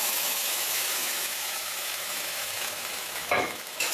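Kadhi batter of yogurt and gram flour being poured into a hot iron kadai, setting off a loud sizzle that slowly dies down. A few short scrapes of the ladle come near the end.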